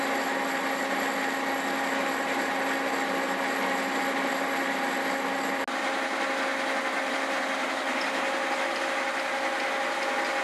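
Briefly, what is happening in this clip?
Cincinnati horizontal milling machine cutting splines into 4340 steel axle shaft stock with a multi-tooth form cutter. A loud, steady machining noise with several steady whining tones.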